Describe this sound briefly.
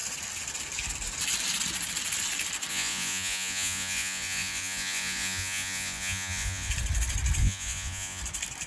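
Small 32mm-gauge live-steam garden-railway locomotive running past with its wagons: steam hiss and the rattle of small wheels on track.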